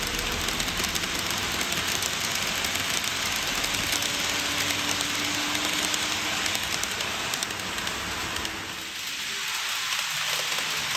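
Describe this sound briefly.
KATO E235-1000 N-gauge model train running along its track: a steady rain-like hiss of wheels on rail with low rumble and a faint wavering motor hum.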